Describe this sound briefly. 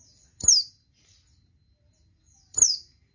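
Female white-eye (pleci) calling.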